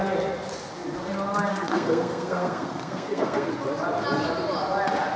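People talking, the words indistinct, in short stretches throughout.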